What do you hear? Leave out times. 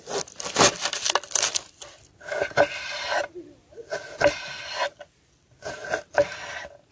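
A kitchen knife slicing through garlic on a wooden chopping board.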